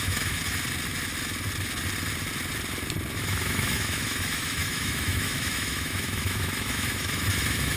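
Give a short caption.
Kawasaki KLR 650's single-cylinder four-stroke engine running as the motorcycle is ridden along.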